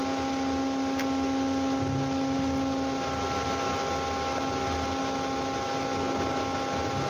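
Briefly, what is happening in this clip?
Ship's machinery running with a steady, constant-pitched drone over a low rumble.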